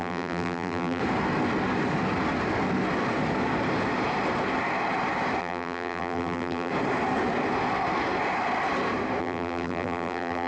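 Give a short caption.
Sanriku Railway diesel railcar running through a tunnel, heard from inside the car: a loud, steady rumble of wheels on rail and engine, echoing off the tunnel walls.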